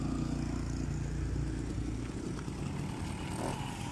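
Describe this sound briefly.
80cc two-stroke motorized-bicycle kit engine revving up as the bike pulls away.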